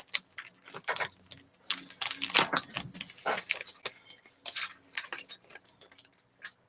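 Foil trading-card pack wrappers crinkling and tearing as gloved hands rip the packs open: a rapid, irregular run of crackles.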